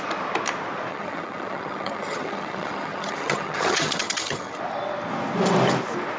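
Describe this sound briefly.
Engine-assembly station with a piston and connecting rod being set into its fixture.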